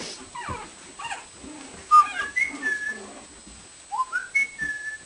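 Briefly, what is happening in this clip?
Mini Shichon puppies letting out short, high whining squeals and yips while play-wrestling.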